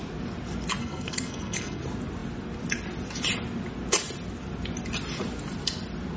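Close-miked eating of braised pig tail: wet mouth smacks, biting and chewing, with the sticky tearing of the meat pulled apart by hand. Irregular sharp clicks come every half second or so.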